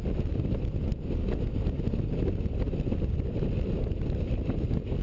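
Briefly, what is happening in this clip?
Honda Gold Wing touring motorcycle cruising at a steady speed: a constant low rumble of wind buffeting the microphone mixed with engine and road noise.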